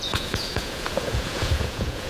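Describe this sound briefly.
Songbirds singing in woodland, repeating runs of short high notes over a faint outdoor background.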